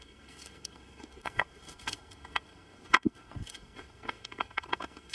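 Sharp chunks of broken rock clicking and knocking against each other and a clay mold as they are packed in by hand, in a string of irregular taps with one louder knock a little past the middle.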